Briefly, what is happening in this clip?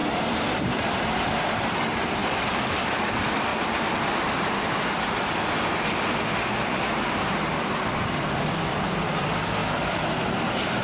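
Diesel buses running round a roundabout, with a steady rumble of engines and passing road traffic.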